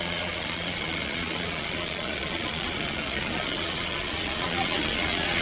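Steady rushing noise with a low hum, like road traffic, growing a little louder near the end.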